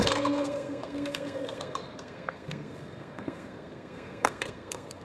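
A stainless steel mixing bowl clinks against the steel counter about half a second in and rings on with a steady metallic tone for about a second and a half. A few light clicks follow near the end.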